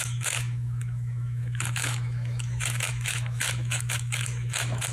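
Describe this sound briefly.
Plastic 4x4 Rubik's-style cube being turned by hand: irregular runs of sharp clicking layer turns with short pauses between them. A steady low hum sits underneath.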